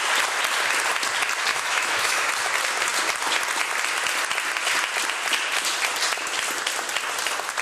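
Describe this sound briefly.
Audience applause.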